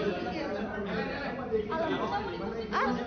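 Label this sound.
crowd chatter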